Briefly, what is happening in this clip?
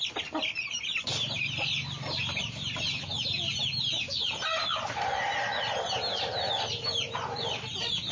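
A flock of chickens feeding: hens clucking and a dense, continuous chatter of chicks peeping.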